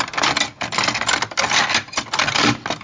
Sound effects > Objects / House appliances
knives handling3
cutlery, knives, silverware